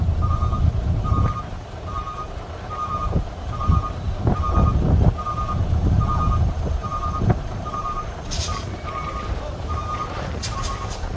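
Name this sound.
reversing alarm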